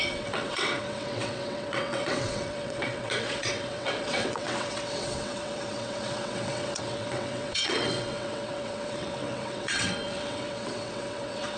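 Metal clinks and knocks of a steel roller drive chain and its sprockets being handled and fitted on a grain dryer's drive: light scattered clicks, then two louder knocks about two-thirds of the way in and near the end, over a faint steady hum.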